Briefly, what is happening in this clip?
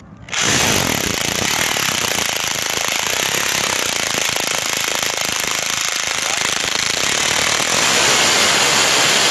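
Makita SDS rotary hammer drill running under load, driving a masonry bit into a pressure-treated wooden board on concrete.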